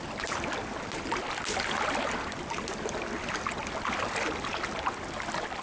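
Campfire crackling with scattered sharp pops, over a steady wash of water lapping on the shore; it fades out near the end.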